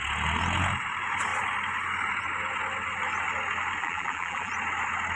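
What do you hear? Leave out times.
Backhoe loader's diesel engine running steadily while it digs and loads soil into a tractor trolley.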